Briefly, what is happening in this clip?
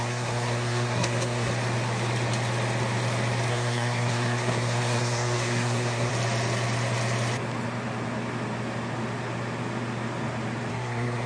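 Salmon fillet sizzling in a hot frying pan over a steady fan hum.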